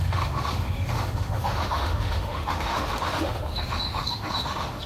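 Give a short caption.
Ducklings peeping.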